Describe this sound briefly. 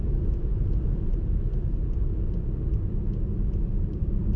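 Cabin sound of a 2016 VW Passat B8 with a tuned 2.0 TSI turbocharged four-cylinder and aftermarket intake, cruising on the road: a steady low rumble of engine and tyres.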